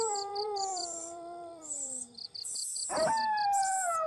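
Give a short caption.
A wild canid howling.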